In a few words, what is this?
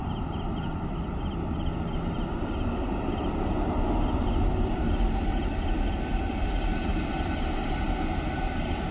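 jet engine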